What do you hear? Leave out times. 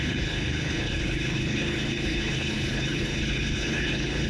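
Polaris Sportsman XP 1000 ATV's twin-cylinder engine running under way.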